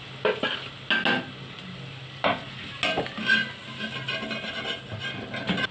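Flat metal spatula scraping and knocking against the bottom of a metal pot as browned fried onions are scooped out of hot oil, a sharp stroke every half second to a second, with the oil sizzling softly underneath.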